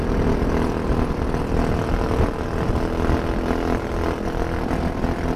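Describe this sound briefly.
Yamaha Majesty C scooter's engine running at steady cruising speed, heavily mixed with wind rushing over the microphone.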